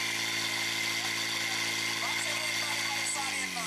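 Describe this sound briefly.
Portable fire pump's engine running steadily at high revs while pumping.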